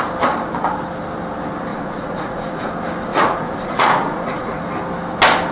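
Silicone sealant tubes being cut open and handled on a wooden workbench: a few light clicks early, then three sharp knocks of the hard plastic tubes against the wood about midway and near the end, over a faint steady hum.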